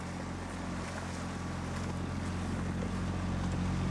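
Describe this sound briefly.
Motorboat engine running steadily under wind and water noise.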